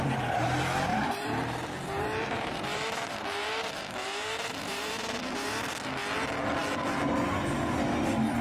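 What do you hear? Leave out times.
Car engines revving hard, their pitch sweeping up and down again and again, over steady tire squeal and screech as a BMW 3 Series sedan and a Chevrolet Silverado pickup spin donuts and slide.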